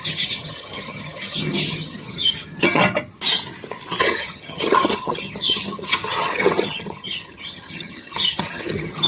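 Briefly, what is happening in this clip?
A metal ladle stirring a thick lotus-stem and meat curry in a metal pot, scraping and knocking against the pot's sides and bottom in irregular clinks and scrapes, a few of them ringing briefly.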